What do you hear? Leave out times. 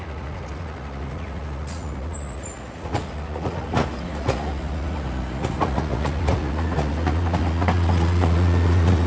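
San Diego Trolley light rail train passing close by.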